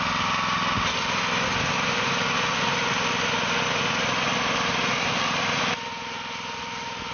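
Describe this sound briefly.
Small petrol engine of a two-wheel tractor running steadily, driving a mini round baler while the finished bale is wrapped in netting.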